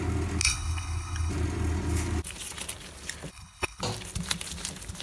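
A low steady hum for about the first two and a half seconds, with one sharp metallic click near the start, then faint ticks and scrapes of hand tools on the lathe apron's cast-iron parts.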